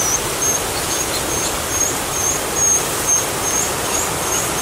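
A short, high chirp repeated evenly about two or three times a second: a small animal's call in the bush, over faint steady background hiss.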